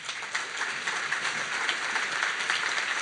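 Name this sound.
applause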